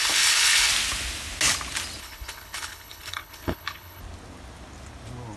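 A brief rushing hiss, then one sharp click and a few lighter clicks and taps as a chainsaw's guide bar is pulled out and its chain fitted by hand.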